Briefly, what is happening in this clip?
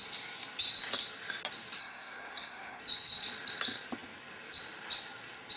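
Marker pen squeaking across a whiteboard in short writing strokes, a string of brief high squeaks with a few sharp taps as the tip meets the board.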